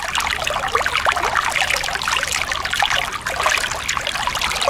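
Thin stream of water from a miniature DIY water pump splashing and trickling into a small pool of water, an irregular patter of little splashes over a faint low hum.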